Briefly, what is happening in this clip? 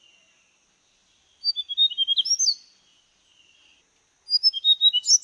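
Tickell's blue flycatcher singing.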